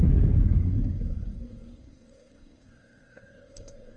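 Sampled short string-ensemble cluster from Symphobia, pitched down two octaves: a low, dark, grainy texture that fades away over about a second and a half. Near silence follows, with a couple of faint clicks near the end.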